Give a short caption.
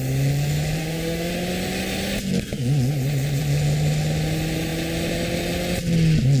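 2015 Subaru WRX's turbocharged 2.0-litre flat-four, with a muffler-delete axle-back exhaust, heard from inside the cabin under hard acceleration.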